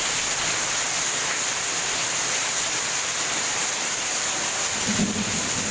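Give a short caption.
Heavy rain pouring steadily during a thunderstorm.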